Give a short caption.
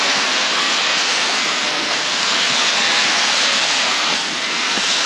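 Rushing water of a creek and small cascading waterfall, a steady hiss.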